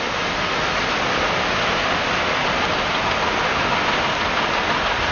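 Steady rushing outdoor noise with no distinct events: a constant hiss and rumble, even in level throughout.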